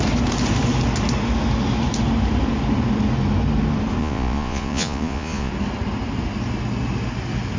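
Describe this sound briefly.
Steady low rumble, with a few short bouts of crinkling and clicking as plastic noodle packets are handled close to the microphone.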